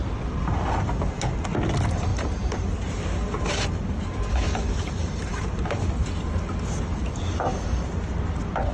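Scattered clicks and knocks as a round plastic mesh filter basket is handled and seated into a rainwater tank's opening, the sharpest about one and a half seconds in, over a steady low rumble.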